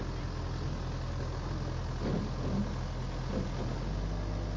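Tracked excavator's diesel engine idling with a steady low hum.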